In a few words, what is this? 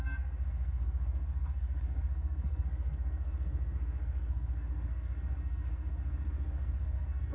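train horn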